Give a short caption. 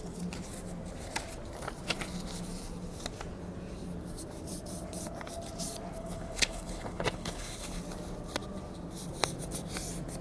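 Paper circles being folded in half and creased by hand: faint, scattered crisp clicks and short rustles of paper, with a faint steady low hum.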